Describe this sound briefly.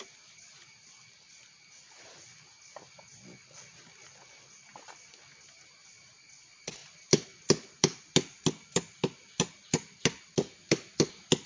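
A machete chopping at the black ijuk fibre on an arenga sugar palm trunk.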